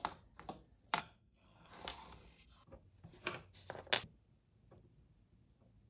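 A series of sharp hard-plastic clicks and clacks, about six of them, the loudest just over a second in, as small 3D-printed parts of a toy-sized RC truck's bucket and fork attachment are handled and clipped on. The clicking stops a little after four seconds in.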